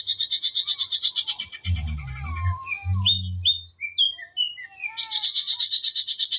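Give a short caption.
Cucak ijo (green leafbird) singing a fast, rattling trill of rapid pulses.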